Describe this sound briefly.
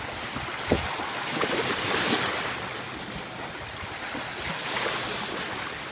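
Small waves washing onto the shore, with gusts of wind buffeting the microphone.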